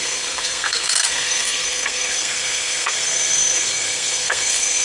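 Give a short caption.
A steady faint hum of workshop equipment.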